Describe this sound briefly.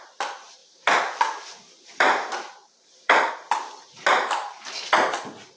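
Table tennis rally.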